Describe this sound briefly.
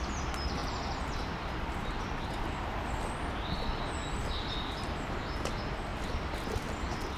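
Outdoor walking ambience: footsteps on the road surface over a steady rushing background, with small birds chirping in three short bouts.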